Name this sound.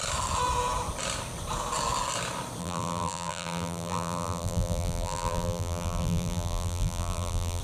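bird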